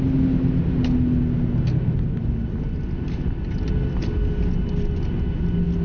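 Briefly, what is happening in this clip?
Cabin noise inside a Boeing 737-800 rolling on the ground after landing: a steady low rumble of the engines and wheels.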